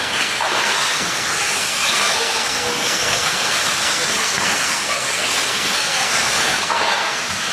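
Radio-controlled off-road cars racing on an indoor dirt track: a steady hissing whir of their small motors and tyres on the dirt, with faint thin whines.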